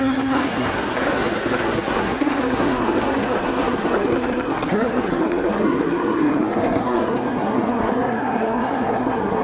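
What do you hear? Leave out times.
Porsche engine heard from inside the cabin, driven hard on a race track.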